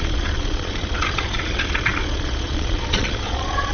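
Steady low electrical hum and hiss of background noise, with a faint click about three seconds in.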